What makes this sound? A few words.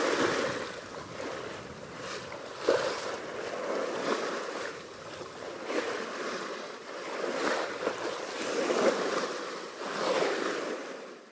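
ocean waves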